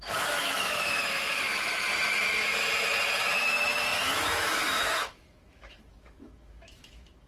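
Hitachi cordless drill with a 7 mm bit drilling into an aluminium extrusion profile, running steadily for about five seconds. Its whine sags a little in pitch as the bit cuts, rises again, then stops abruptly, followed by a few faint handling clicks.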